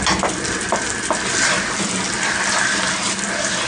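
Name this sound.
simmering sauce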